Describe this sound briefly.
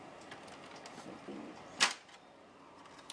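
Small clicks and scrapes of a hand tool working on plastic and metal parts inside a dot-matrix printer chassis.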